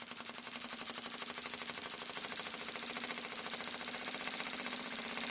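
Elmer Verburg model beam engine running on compressed air: a rapid, even chuff of exhaust air with each stroke over a hiss. The beat quickens and grows louder as the air pressure is turned up.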